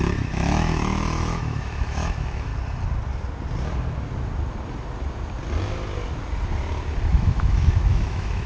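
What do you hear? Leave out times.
Pit bike engine revving hard as the bike pulls away.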